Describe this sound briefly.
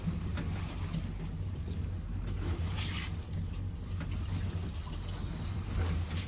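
A boat's motor running steadily, with wind on the microphone and a few short knocks.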